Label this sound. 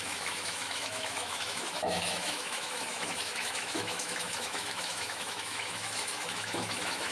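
simmering curry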